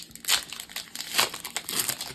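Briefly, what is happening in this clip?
Foil booster pack wrapper being torn open and crinkled in the hands: a quick, irregular run of crackles and crinkles.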